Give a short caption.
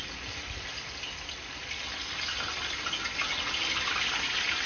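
Pieces of dough frying in a wide pot of hot oil.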